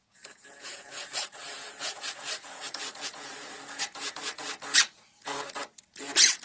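Electric drill boring a hole through a wooden board: a motor whine under the grinding of the bit cutting wood, broken into a few shorter spurts near the end.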